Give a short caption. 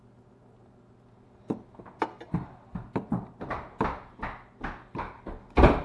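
Metal fork tapping and scraping against a ceramic nonstick frying pan as pieces of fish are turned over.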